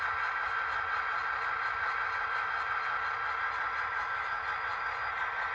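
Diesel locomotive engine sound from a Soundtraxx Blunami BLU-2200 sound decoder, idling steadily after its startup sequence. It plays through a small 28 mm speaker, so it sounds thin and has little bass.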